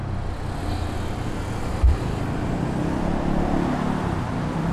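Street traffic: a motor vehicle's engine running close by over a low rumble, with a brief low thump about two seconds in.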